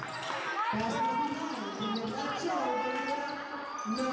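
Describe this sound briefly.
A basketball being dribbled and bounced on a hard court, with voices talking and calling out over it throughout.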